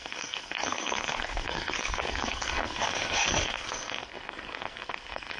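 Footsteps of a person walking, a fast irregular run of small crackles and knocks that thins out after about four seconds.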